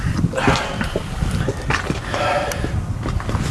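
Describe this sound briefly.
Wind buffeting the microphone as an uneven low rumble that swells and fades.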